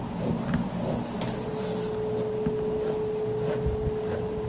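Pencil drawing along the edge of a plastic ruler on paper: faint scratching strokes and light taps, with a sharper click near the end. A steady faint hum sets in about a second in.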